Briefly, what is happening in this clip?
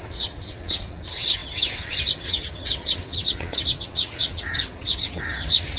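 Steady high-pitched insect buzz, with small birds chirping in fast runs of short notes over it for most of the stretch.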